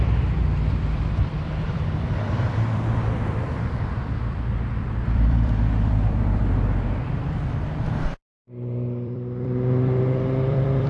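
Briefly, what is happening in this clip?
Highway traffic: vehicle engines running and passing, a steady low hum under a dense roar of noise.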